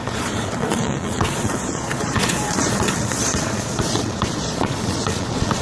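A basketball bouncing on asphalt. The first bounce is the loudest, and the bounces then come quicker and fainter as the ball settles.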